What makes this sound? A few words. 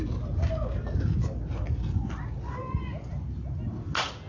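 softball bat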